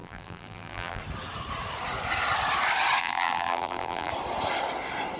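A radio-controlled model airplane making a fast pass. Its engine noise swells to a peak about two and a half seconds in and drops in pitch as it goes by and away.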